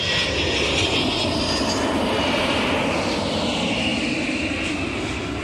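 Jet airliner engines running, a loud steady rushing roar that starts suddenly just after the beginning and fades away near the end.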